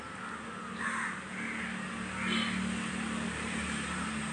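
A crow cawing faintly three times, over a steady low hum.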